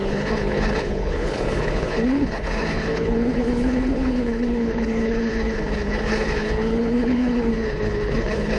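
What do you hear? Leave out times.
Peugeot 306 Maxi kit car's engine heard from inside the cabin at full rally pace. The note climbs and falls over and over, with quick drops between rises as the driver changes gear and lifts for corners.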